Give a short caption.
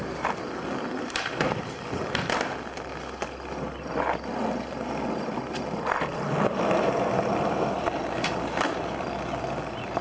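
Skateboard wheels rolling over concrete and asphalt, with sharp clacks scattered throughout as boards are popped and land on tricks.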